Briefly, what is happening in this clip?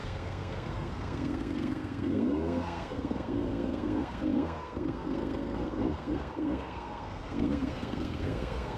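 Enduro motorcycle engines revving up and down again and again.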